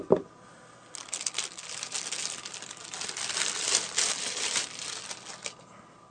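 Packaging crinkling and rustling as it is handled and unwrapped by hand: a couple of short crinkles under half a second in, then a steady run of crackling from about a second in until it stops about five and a half seconds in.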